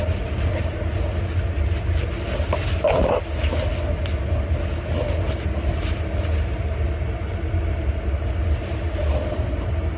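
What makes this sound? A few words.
sewing machine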